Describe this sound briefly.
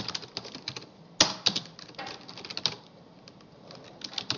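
Typing on a computer keyboard: irregular runs of keystrokes broken by short pauses, with a few single keys struck harder than the rest.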